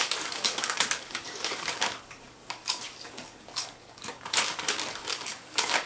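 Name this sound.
dog eating chips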